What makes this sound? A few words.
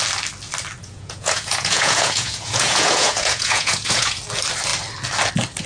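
plastic wrapping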